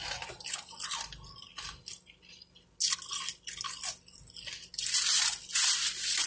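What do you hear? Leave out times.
Tortilla chips crunched and chewed close to the microphone, in irregular bites with short pauses between them and a few sharp, loud crunches.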